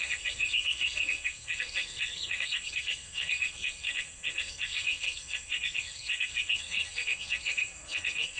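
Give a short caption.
Small birds chirping rapidly and continuously in high, twittering runs, over a steady high insect drone.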